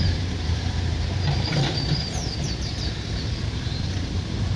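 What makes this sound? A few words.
backhoe engine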